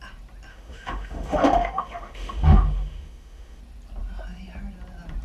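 Bathwater splashing and sloshing in a tub as a person moves in it, with two louder splashes about one and two and a half seconds in.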